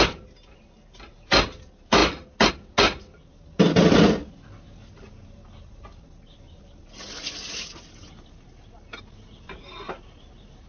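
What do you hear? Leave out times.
A cleaver chopping on a plastic cutting board in sharp single strikes.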